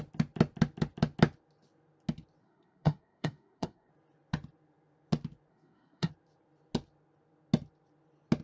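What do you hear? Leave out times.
A silicone mold full of freshly poured hot glue being tapped and patted against the desk so the glue settles and its back flattens.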